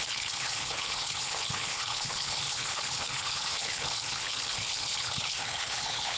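A steady stream of water gushing into a large aluminium basin, splashing over bundles of thin dried noodles.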